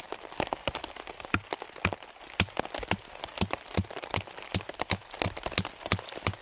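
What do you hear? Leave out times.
Heavy rain falling on a tarp overhead: a steady hiss of rain with many sharp, irregular hits from single large drops.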